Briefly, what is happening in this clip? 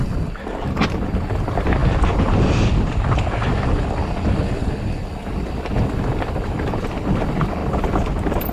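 Polygon Siskiu T8 mountain bike ridden over a dirt trail, with a steady low rumble of wind on the microphone and tyre noise, crossed by irregular clicks and knocks from the bike rattling over bumps.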